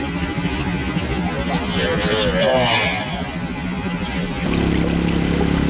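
Motorcycle engines running in a steady low hum, with a louder, different engine note taking over about four and a half seconds in. A brief wavering sound about two seconds in.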